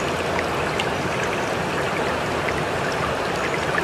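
Steady running water trickling, an even wash of water noise with no rhythm.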